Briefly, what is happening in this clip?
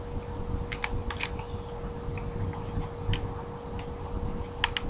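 Devil sticks being juggled.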